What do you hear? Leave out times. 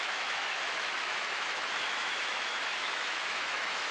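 Studio audience applauding steadily.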